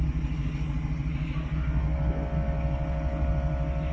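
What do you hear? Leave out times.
1972 Chevy C10 pickup idling with a steady low rumble.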